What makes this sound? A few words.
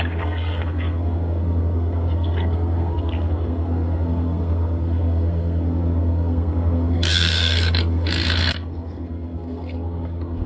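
fishing reel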